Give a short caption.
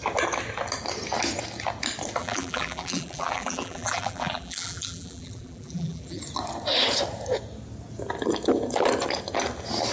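Chewing of a sticky chocolate-coated rice cake (chocolate chapssaltteok skewer).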